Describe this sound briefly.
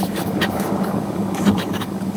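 Graphite pencil drawing lines on sketchbook paper.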